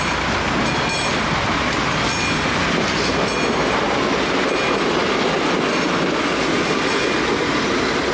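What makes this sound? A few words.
crossing bell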